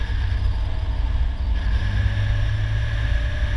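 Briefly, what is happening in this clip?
Polaris Slingshot three-wheeled roadster driving along a winding road, its engine note rising and falling with the throttle over a heavy low rumble of wind and road noise.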